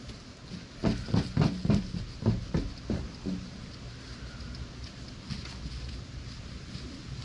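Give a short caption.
Gloved hands scrunching a bleach-damp polyester-cotton T-shirt into a ball on a glass tabletop.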